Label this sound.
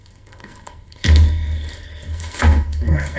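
sandpaper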